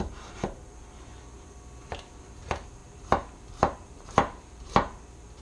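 Kitchen knife cutting through carrot onto a cutting board: about nine single chops, two near the start, then a steady run of roughly two a second that grows louder.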